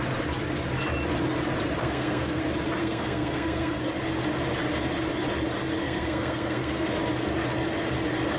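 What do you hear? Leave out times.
Belt-driven machine tools of an old line-shaft machine shop running: a steady mechanical clatter of gears, belts and pulleys with a low hum underneath.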